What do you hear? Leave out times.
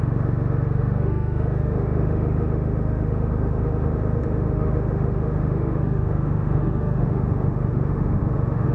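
Motorcycle engine running steadily while riding, with wind and road noise.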